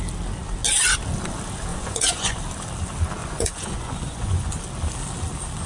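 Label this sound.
spatula and wok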